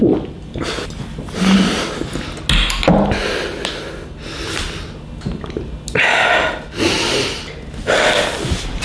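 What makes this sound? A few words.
breathing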